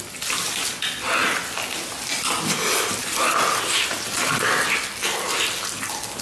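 Close-up eating sounds: wet chewing and smacking as soft, gelatinous red-braised beef trotter is bitten and torn from the bone. The noises come irregularly, with a sharp click near the end.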